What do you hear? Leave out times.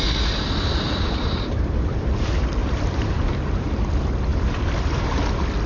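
Wind rumbling on the microphone.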